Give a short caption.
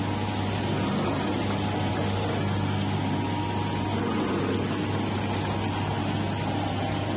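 Vertical form-fill-seal powder packing machine running steadily as it forms, fills and seals small pillow sachets: continuous mechanical running noise over a low steady hum.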